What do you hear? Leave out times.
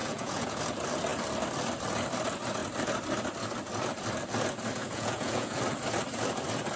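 Power wheelchair's electric drive motor and reduction gearbox running as it drives over paving stones, with a continuous grinding rattle from the gearbox. This grinding is the fault the owner puts down to too little and low-grade grease inside the gearbox.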